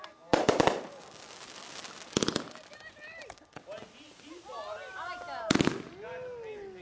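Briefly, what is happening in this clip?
Consumer fireworks going off.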